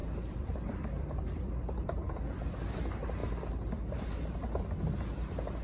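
Typing on a laptop keyboard: quick, irregular keystroke clicks over a steady low room hum.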